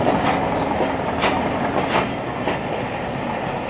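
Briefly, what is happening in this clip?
Hastings diesel-electric multiple unit 'Thumper' passing close by.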